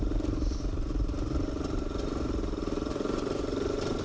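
ATV engine running steadily as the quad is ridden along a rocky trail.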